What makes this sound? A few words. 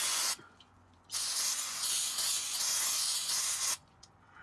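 aerosol spray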